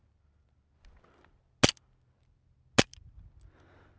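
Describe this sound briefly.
Airsoft pistol shots.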